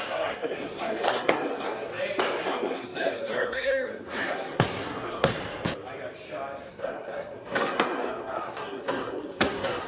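Sharp clanks and knocks of barbell and plates in a weight room, about six of them, the loudest just before five seconds in and at eight seconds, over indistinct background voices.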